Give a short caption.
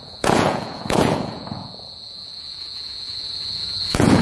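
A Standard Fireworks deluxe ladi (string of firecrackers) going off on the ground.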